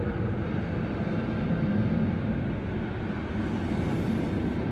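Steady running noise of a 'žabotlam' (Pantograf) electric multiple unit in motion: a dense rumble of wheels on the track with a faint steady hum.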